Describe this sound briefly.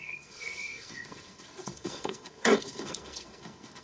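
Plastic latches of a blow-moulded tool case being handled and snapped open: three sharp plastic clicks.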